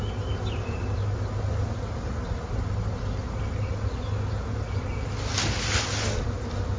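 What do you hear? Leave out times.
Honeybee swarm buzzing steadily as loose bees fly around an open hive box and the swarm cluster in the tree.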